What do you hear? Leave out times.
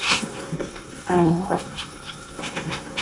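Maltese puppy making three short growl-like vocal sounds while tugging at a hanging towel, with light clicks and rustles in between.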